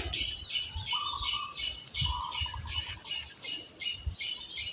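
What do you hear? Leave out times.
Insects droning in a steady high-pitched chorus.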